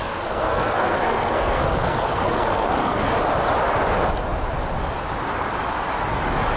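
Distant jet engine rumble from a Boeing 747-400 on the runway, swelling slightly in the middle. A steady high hiss sits above it.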